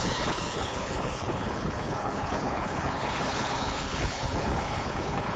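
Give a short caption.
Small two-stroke moped engines running steadily at cruising speed, heard from on board the filming moped, with wind rushing over the microphone.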